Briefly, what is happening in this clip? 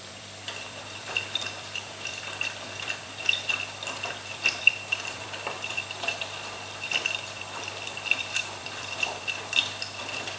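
AEG Lavamat 86760 front-loading washing machine tumbling wet laundry in its drum during the wash, with water sloshing and splashing and irregular small clicks and clinks over a steady low hum.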